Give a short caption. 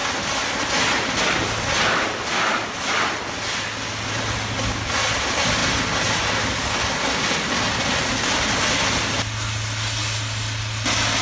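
Demolition excavator breaking up the concrete deck of a road bridge: its engine running steadily under a stream of knocks and crunching from the concrete being broken.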